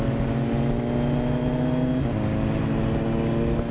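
BMW S1000RR's inline-four engine pulling under throttle. Its pitch climbs slowly, dips at an upshift about two seconds in, then climbs again.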